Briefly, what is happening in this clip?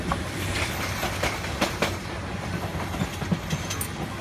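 Passenger train running at speed, heard from inside a coach: a steady low rumble of wheels on the track, with irregular clacks and clicks.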